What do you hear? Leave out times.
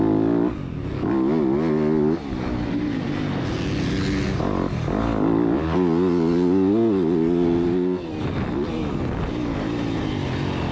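Yamaha motocross bike's engine, heard onboard while being ridden hard: it revs up and drops back again and again as the throttle is opened and shut.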